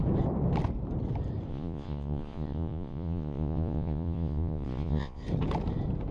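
Wind buffeting a chest-mounted action camera's microphone while a BMX bike rolls along pavement. The tyres rumble underneath, and scattered clicks and rattles come from the bike. The noise drops briefly a little after five seconds in.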